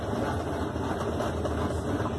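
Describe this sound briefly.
GE Super Capacity top-load washing machine in its final spin, the tub spinning continuously after the stop-start ramp-up, with a steady motor and drum hum.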